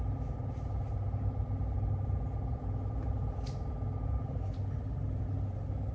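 Steady low room hum with faint tones, broken by two brief faint clicks near the middle.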